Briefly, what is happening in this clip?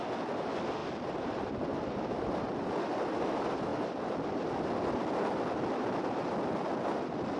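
Steady rushing wind and road noise on the microphone of a camera filming from a moving vehicle.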